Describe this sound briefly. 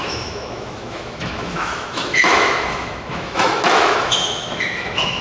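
Squash rally.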